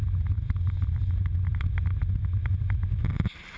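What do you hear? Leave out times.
Car driving at highway speed.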